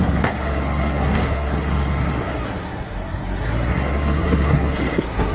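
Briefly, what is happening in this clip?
John Deere 1110D forwarder's diesel engine running as the machine drives on its bogie-tracked wheels.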